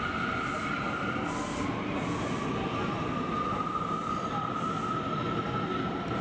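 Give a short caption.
Bombardier R179 subway train pulling out of the station with a steady loud rumble.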